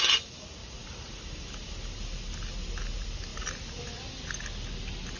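A short, loud rasp at the start, then light scattered metallic clicks as the metal blade-holder cup of a brush cutter is handled and fitted onto its gear head, over a low steady hum.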